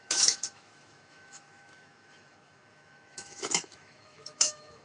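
Three short rustling, clattering handling noises as cut taro stems are shifted about in an aluminium pressure cooker: the loudest about half a second in, two smaller ones near three and a half seconds and near the end.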